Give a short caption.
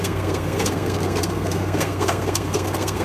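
Tractor engine running steadily while pulling a potato planter, with dense, irregular mechanical clicking and rattling over the low engine hum.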